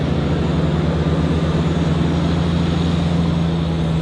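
Humvee V8 diesel engines running steadily as the vehicles drive slowly, a constant low hum.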